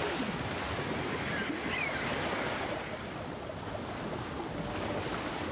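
Ocean surf: a steady rush of breaking waves, with a couple of short high chirps about one and a half seconds in.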